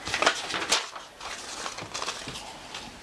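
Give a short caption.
Paper scraps being picked up, handled and pressed down by hand, with short irregular rustles and crinkles.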